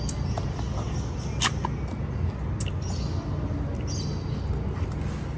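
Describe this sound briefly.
A person eating grilled prawns: chewing and lip smacking, with scattered short clicks and crackles as the prawn shells are bitten and pulled apart by hand, over a steady low hum.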